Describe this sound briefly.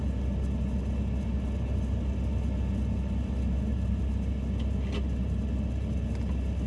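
Diesel engine idling steadily with a low hum, heard from inside the truck cab.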